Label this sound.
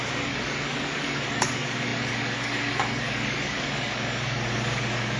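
machine hum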